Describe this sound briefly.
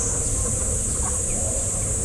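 Steady high-pitched insect drone from the trees, with a few faint short clicks.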